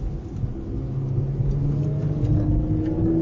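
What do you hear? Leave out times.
Mercedes-AMG C43 coupe's twin-turbo V6 pulling hard under acceleration on track, its note climbing steadily in pitch.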